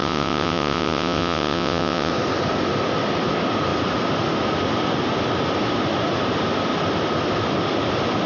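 Steady rushing of river water pouring over a low concrete weir, with a thin steady high whine over it.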